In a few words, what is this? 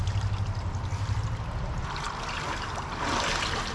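water splashing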